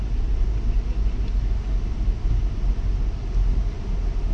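Steady low rumble of a vehicle driving along the beach sand.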